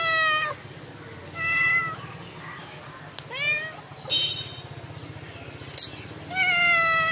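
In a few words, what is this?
cat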